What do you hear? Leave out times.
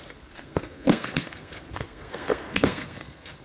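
Fireworks going off in quick succession.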